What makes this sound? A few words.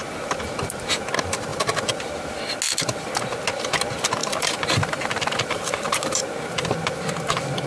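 laptop handling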